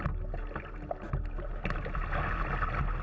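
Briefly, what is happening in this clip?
Water rushing and splashing along the hull of a kite-towed kayak under way, swelling and easing a couple of times, over a deep steady rumble.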